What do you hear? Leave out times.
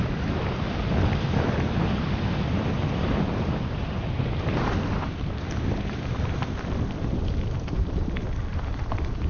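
Wind buffeting a helmet-mounted GoPro Hero5 Black's microphone on a fast mountain-bike ride, a steady low rumble, with scattered crunches and clicks from the tyres on the gravel trail.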